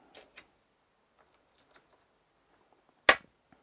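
Small metal parts of a Bosch GSR 12V-30 cordless drill's planetary gearbox clicking as the carrier, ring gear and planet gears are fitted by hand: a few faint clicks, then one sharp click about three seconds in.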